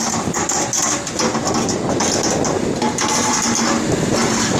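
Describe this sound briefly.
Tracked excavator digging its steel bucket through broken rock: stones scrape and clatter against the bucket in repeated knocks, over the steady hum of the machine's engine.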